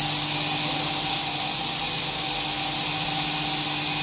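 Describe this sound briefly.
Polyester POY spinning line running: a steady, loud machine rush around the spinning cabinets.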